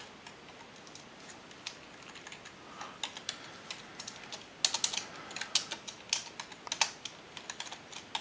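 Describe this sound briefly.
Computer keyboard typing.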